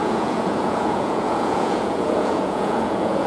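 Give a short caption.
Madrid Metro train running: a steady rumble of wheels on rail, even throughout with no squeal or clear clicks.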